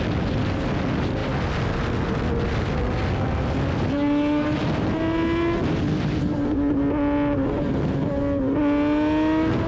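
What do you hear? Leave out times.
Sportbike engine running hard at highway speed with heavy wind noise on the helmet microphone.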